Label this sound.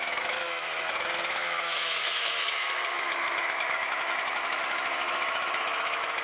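cut-off saw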